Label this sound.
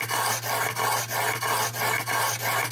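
sandpaper sharpening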